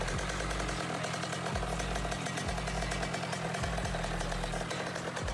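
Derbi moped's two-stroke engine running and revving up and down, after a carburettor refit.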